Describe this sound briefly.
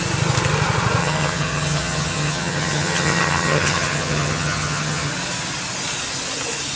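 Aerosol spray-paint can spraying black paint.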